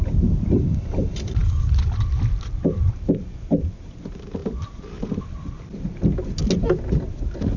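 Low wind rumble on the microphone and water lapping against a fibreglass bass boat's hull, with scattered knocks and splashy thuds, heaviest in the first half.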